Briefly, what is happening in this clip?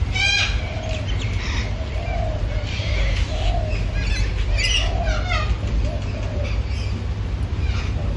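Wild birds calling around a feeder: scattered short chirps and calls throughout.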